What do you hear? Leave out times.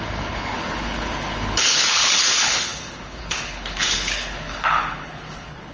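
Power-tool work on wooden boards: a tool runs in several short, stop-start bursts.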